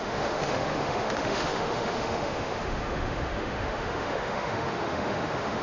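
River rapids rushing, a steady, even sound of white water.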